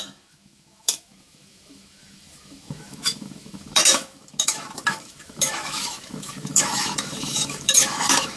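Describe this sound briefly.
Metal spoon stirring dal in a pressure cooker, clinking and scraping against the pot.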